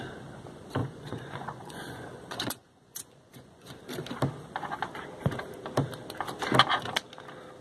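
Hands handling thermostat wires and plastic wire nuts while unwiring a low-voltage connection: scattered small clicks and rattles, with a short lull about three seconds in.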